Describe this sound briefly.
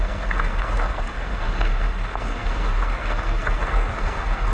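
Mountain bike tyres crunching steadily over loose gravel, with wind buffeting the microphone as a heavy low rumble, and a few sharp clicks of stones.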